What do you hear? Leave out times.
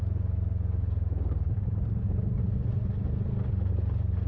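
Polaris RZR side-by-side's engine running steadily as it cruises, its pitch shifting up and down several times with the throttle, with a few sharp ticks from gravel or debris.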